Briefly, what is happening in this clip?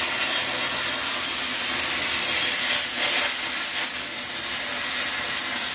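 CNC plasma cutter torch cutting sheet steel: a steady, loud hiss of the plasma arc and its air jet.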